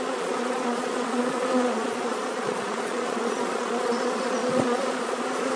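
Honey bees buzzing around a hive stack: a steady hum of many bees in flight. A soft knock about four and a half seconds in.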